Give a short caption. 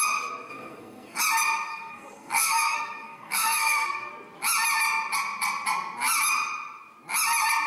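Goose honks, blown on a goose call.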